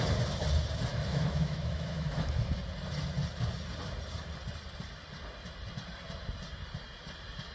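Lignite-dust freight train's silo tank wagons rolling away along the track, the low rumble and knocking of their wheels on the rails steadily fading.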